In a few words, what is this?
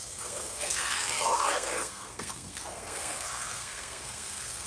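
water spray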